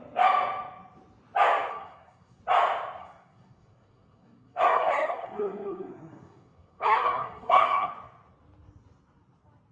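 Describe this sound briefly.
Dog barking in a shelter kennel: about a dozen loud barks in bursts of one to three, separated by short pauses, each echoing off the hard walls.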